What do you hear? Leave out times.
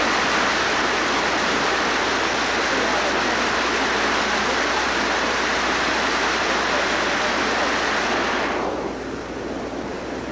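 Steady rushing of a flooded creek's fast-moving water.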